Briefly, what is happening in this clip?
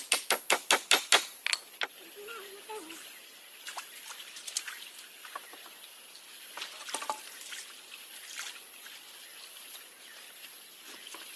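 Rapid chopping with a blade on a board.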